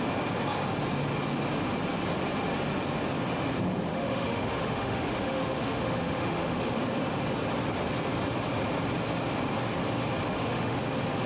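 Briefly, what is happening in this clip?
Steady, even machinery noise of an industrial shrimp cooking line running, with conveyor belts, pumps and cooking equipment all in operation. A faint high whine is held under it.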